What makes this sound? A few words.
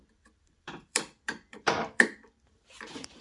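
tube socket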